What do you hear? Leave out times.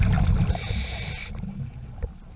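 A diver's breathing heard underwater.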